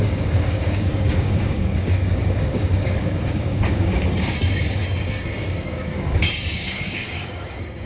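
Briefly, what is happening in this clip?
Container freight train wagons rolling past at close range, wheels rumbling on the rails.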